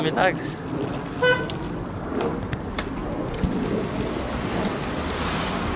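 A short, high horn toot about one and a half seconds in, followed by steady road and traffic noise with scattered clicks.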